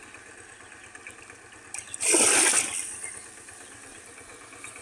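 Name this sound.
water splash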